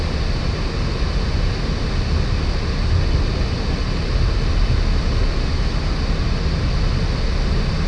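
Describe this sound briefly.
Steady flight-deck noise of a Boeing 737-800 in flight: an even rush of air over the cockpit and engine noise, strongest in the low end and unchanging throughout.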